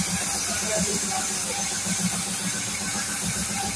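Air spray gun hissing steadily as it sprays paint onto a car door, with a low, fast pulsing hum underneath.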